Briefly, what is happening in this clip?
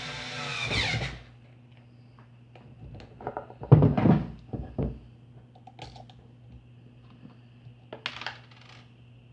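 A small electric motor-driven tool runs with a steady whir and hiss.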